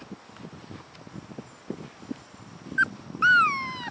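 Boxer puppy giving a brief squeak, then a loud whining yelp that falls in pitch near the end, over the soft scuffling of puppies playing on a blanket.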